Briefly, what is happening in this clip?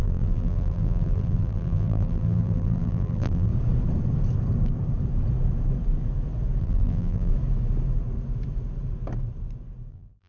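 Steady low rumble of a car's engine and tyres on a wet road, heard from inside the cabin, with a few faint ticks.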